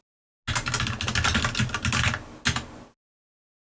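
Typing on a computer keyboard: a quick run of keystrokes lasting about two seconds, then a single keystroke a moment later.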